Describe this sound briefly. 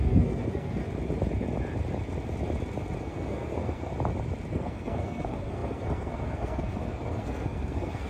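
Farm tractor engine running steadily as it tows a hay wagon, a continuous low rumble.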